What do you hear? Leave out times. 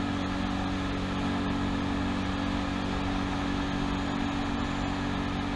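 Yamaha Cygnus 125 cc single-cylinder scooter engine running steadily at cruising speed, with wind and road noise, echoing in a road tunnel.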